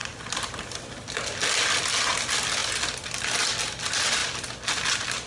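Plastic bag of brownie mix crinkling in irregular bursts as it is shaken and squeezed to empty the mix into a mixing bowl, louder from about one and a half seconds in.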